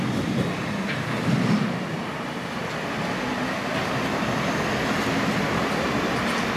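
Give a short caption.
Siemens Combino low-floor trams running through a covered, sunken tram stop: steady rumble of wheels on rail, with a thin high wheel squeal in the first part as a tram takes the curve.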